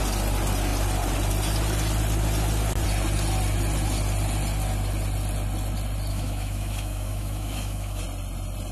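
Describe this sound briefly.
Kubota MU4501 tractor's four-cylinder diesel engine running steadily while pulling and driving a round baler. Its loudness swells and eases.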